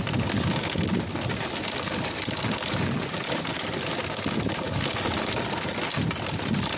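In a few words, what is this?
shopping cart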